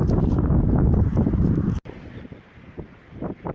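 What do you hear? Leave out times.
A metro train at the platform.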